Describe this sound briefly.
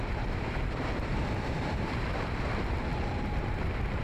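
Steady rush of airflow over the microphone of a key-fob camera riding on a Bixler 2 RC plane in flight, mixed with the drone of its electric motor and propeller.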